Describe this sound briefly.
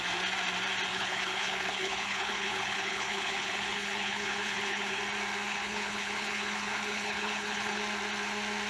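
Chefman personal blender running steadily, blending jackfruit pieces and water into a smoothie.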